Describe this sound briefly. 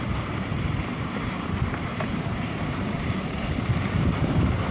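Wind rumbling on the microphone over a steady wash of sea surf breaking against harbour breakwaters.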